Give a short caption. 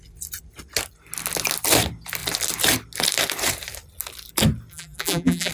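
Hands kneading, squeezing and stretching a large lump of slime, giving clusters of wet crackling, squishing and popping clicks.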